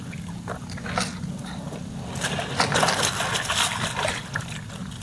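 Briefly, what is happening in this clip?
Water dripping and splashing off a fine-mesh net trap as it is hauled up out of the water by hand, with the wet net rustling. Three brief silent gaps break the sound.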